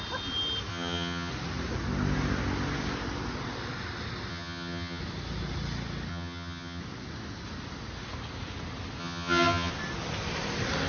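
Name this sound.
road traffic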